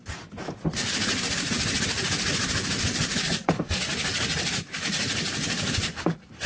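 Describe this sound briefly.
Sandpaper on a sanding block worked hard over the wooden stock of a Yugoslav M48 Mauser rifle.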